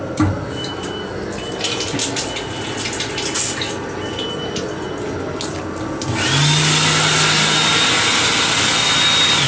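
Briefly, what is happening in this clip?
The faucet of an M7 railcar restroom sink unit runs.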